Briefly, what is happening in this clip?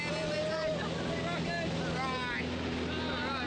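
Steady drone of a single-engine light aircraft's piston engine and propeller, heard from inside the cabin, with people talking over it.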